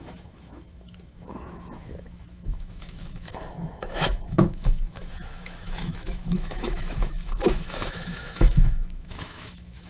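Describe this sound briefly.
Foil trading-card pack wrappers being torn open and crinkled by hand, in irregular bursts of tearing and rustling.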